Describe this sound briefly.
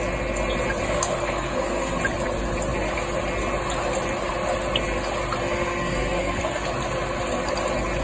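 Steady trickle of water from an aquarium filter, with a low steady hum underneath.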